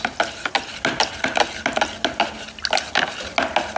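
A metal tent stake stirring baking soda and water in a plastic pitcher, knocking and clicking against the pitcher's sides in a quick, irregular run of sharp clicks, roughly four a second.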